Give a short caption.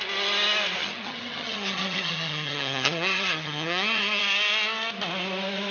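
Rally car engine revving hard as the car comes past.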